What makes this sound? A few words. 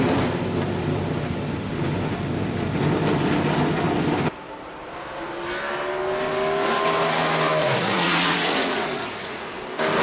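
race truck engine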